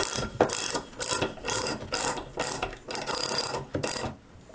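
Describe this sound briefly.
Homemade tap ratchet (a socket-style ratchet driving a drill chuck) clicking in quick runs as its handle is swung back and forth, turning a bit into steel.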